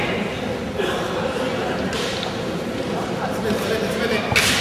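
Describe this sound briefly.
A kendo bout: bamboo shinai clacking and striking, feet stamping on a wooden floor, and the fencers' kiai shouts.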